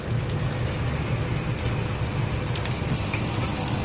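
Meat sizzling on a tabletop Korean barbecue grill plate, a steady hiss and crackle over a low steady hum, with a few faint clicks.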